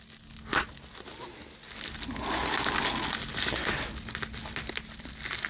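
Plastic shrink wrap being cut and peeled off a boxed vinyl figure: a sharp click about half a second in, then a couple of seconds of dense crinkling and ticking.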